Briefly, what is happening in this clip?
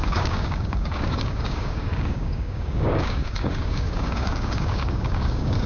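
Heavy wind rush on a helmet-mounted GoPro's microphone as a downhill mountain bike rolls fast down a dirt forest trail, with tyre noise and scattered knocks and rattles from the bike over bumps.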